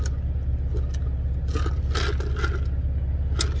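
Steady low hum of an idling car heard inside the cabin, with a few soft slurps and cup-and-ice rustles from sipping soda through a straw.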